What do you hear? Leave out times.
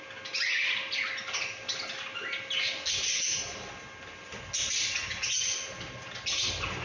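A flock of budgerigars chirping and chattering in irregular bursts.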